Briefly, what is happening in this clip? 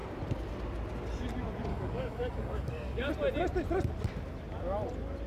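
Players' voices calling out across an outdoor football pitch.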